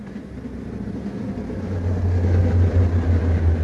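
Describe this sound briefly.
Passenger train passing at speed.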